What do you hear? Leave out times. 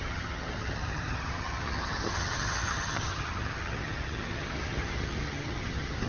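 Road traffic passing on a wet, slushy road.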